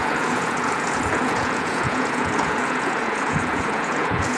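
Chicken curry sizzling and simmering in a pan on the stove: a steady, even hiss with a few soft low knocks as the masala is stirred in.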